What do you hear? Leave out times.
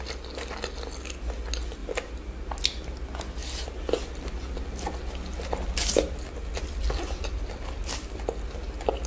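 Close-miked eating sounds of a person working through saucy stir-fried noodles and fried chicken lollipops. Many short, sharp bites and chewing smacks come at irregular intervals throughout, over a steady low hum.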